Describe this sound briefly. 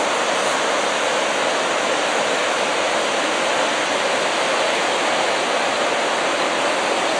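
Water jetting from the spillway gates of the Cahora Bassa dam and plunging into the gorge below.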